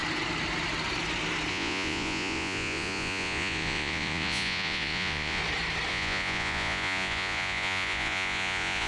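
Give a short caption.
A line of farm tractors, a green John Deere 7530 among them, driving slowly past one after another with their diesel engines running.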